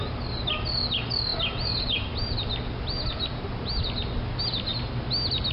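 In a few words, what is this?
bird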